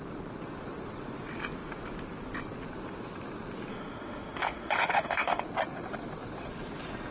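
Metal cook pot lid clattering onto a titanium camp pot: a quick run of sharp metallic clinks about four and a half seconds in, lasting about a second, over a steady background hiss.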